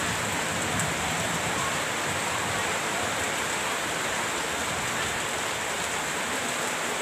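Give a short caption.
Heavy rain falling steadily on leaves and muddy ground, an even, unbroken hiss.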